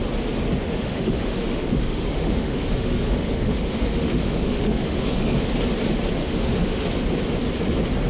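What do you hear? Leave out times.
Steady in-cabin rumble of a Daihatsu Terios driving on a wet road in the rain: a low road and engine drone with the hiss of rain and spray on the body and windscreen.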